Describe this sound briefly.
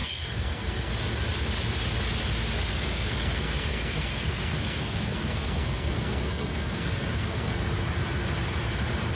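Covered hopper cars of a loaded sand train rolling past close by, a steady noise of steel wheels on rail.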